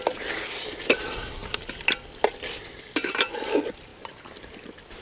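Metal spatula stirring mutton and potatoes in an aluminium pot, knocking and scraping against the pot several times, over a steady sizzle of the meat braising in its masala.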